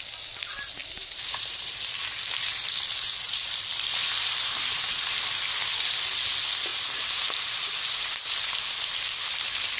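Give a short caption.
Pieces of rohu fish frying in hot oil in a kadai.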